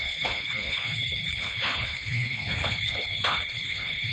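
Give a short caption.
A steady chorus of night insects, a continuous high trill that does not let up, with a few sharp clicks scattered through it.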